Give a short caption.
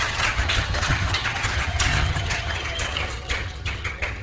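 Congregation applauding.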